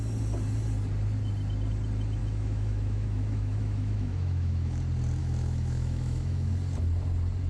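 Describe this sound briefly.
An all-terrain vehicle's engine drones steadily inside the cab as it drives across rough ground.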